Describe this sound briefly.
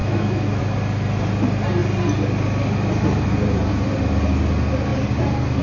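Indistinct voices of people talking in the room over a steady low hum.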